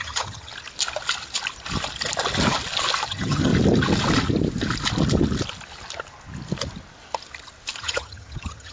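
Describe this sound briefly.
Hands and feet stirring shallow muddy water in a ditch, giving irregular splashes, sloshing and trickling as someone gropes in the mud for fish.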